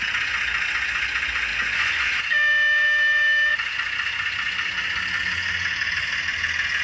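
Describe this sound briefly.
M-tronic diesel sound card in a gauge 1 Märklin Köf model locomotive, playing a small diesel engine running through the model's small 8-ohm speaker.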